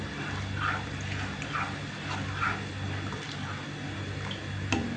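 A spoon stirring thick milk in a metal pan, with soft scrapes and sloshes about once a second and a sharp knock near the end, over a steady low hum.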